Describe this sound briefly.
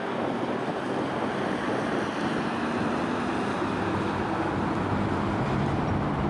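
Road traffic noise with wind buffeting the microphone.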